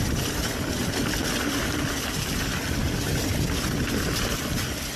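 Wind buffeting the microphone over the low, uneven rumble of a mountain bike rolling over rough ground; it eases near the end.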